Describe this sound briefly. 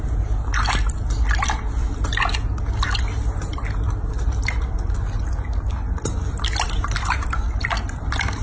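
Water in a sink basin splashing and dripping as a baby macaque is washed by hand: irregular small drips and wet clicks throughout, over a steady low hum.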